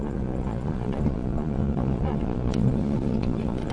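Car engine running, heard from inside the cabin: a steady low rumble.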